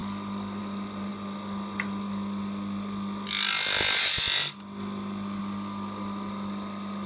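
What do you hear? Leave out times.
Band-saw blade sharpener running.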